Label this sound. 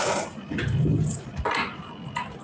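microphone noise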